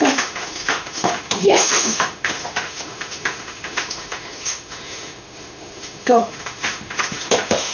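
A person's short spoken words, with "Go" near the end, over scattered light taps and clicks as a dog moves about and jumps up on foam floor mats.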